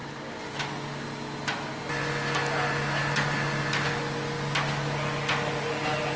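Heavy-load transporter's drive running with a steady low hum, stepping up louder about two seconds in, with a sharp tick about once a second.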